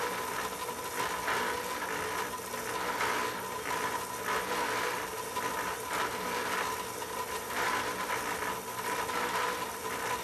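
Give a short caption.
Bandsaw cutting through a thick, rusty steel plate.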